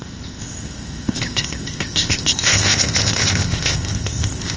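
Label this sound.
dry leaves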